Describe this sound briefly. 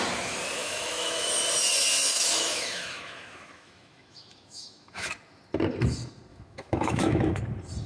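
Portable wood router's motor switched on briefly.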